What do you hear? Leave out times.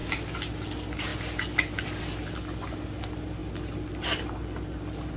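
A Welsh corgi chewing and biting at a whole raw chicken: faint, scattered wet clicks and small crunches.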